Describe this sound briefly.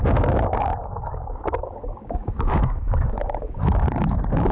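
Water gurgling and sloshing around a camera in the surf, with a steady muffled rumble and many small crackles and knocks.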